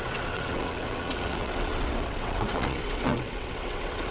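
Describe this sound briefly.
New Way automated side-loader garbage truck on the move, its engine running under steady rattling and clattering from the body and hopper, with scattered knocks.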